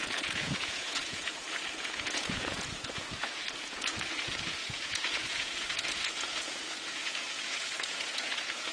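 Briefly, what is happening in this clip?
Mountain bike tyres rolling over a dirt track with loose stones: a steady crackling rush dotted with many small clicks and knocks from the bike.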